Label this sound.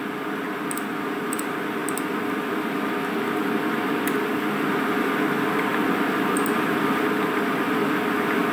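hum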